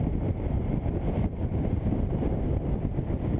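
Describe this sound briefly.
Steady wind rush buffeting an action camera's microphone, mixed with the running of a Yamaha DragStar Classic's V-twin engine at constant cruising speed.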